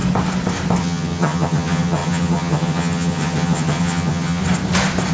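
Wooden pencil writing on paper: a run of short scratching strokes and small ticks as a phrase is written out in longhand.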